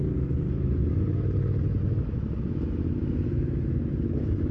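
Ducati Hypermotard 698 Mono's single-cylinder engine running at low speed, its note steady.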